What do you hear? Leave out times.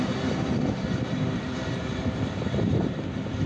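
PKP Cargo ET22 electric freight locomotive passing close by, a steady electric hum over wheel and rail rumble.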